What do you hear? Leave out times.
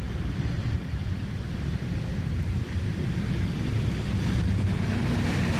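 Wind buffeting the microphone with a steady low rumble.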